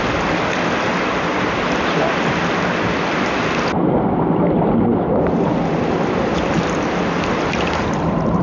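Steady rush of river current flowing past a camera held just above the water surface, with light splashing from wading. The high hiss dulls for a moment about halfway through.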